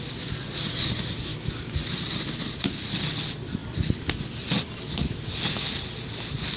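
Close rustling hiss at the microphone that swells and fades, with a few sharp clicks: handling noise from the handheld camera as it moves.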